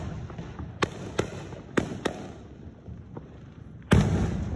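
Aerial fireworks shells bursting: four sharp bangs in the first two and a half seconds, then the loudest bang about four seconds in, whose boom dies away over the following second.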